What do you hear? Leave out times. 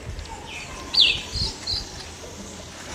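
A bird calling.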